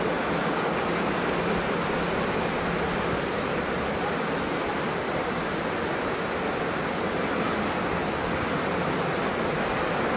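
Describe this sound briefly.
Waterfall rushing: a steady, unchanging rush of falling water.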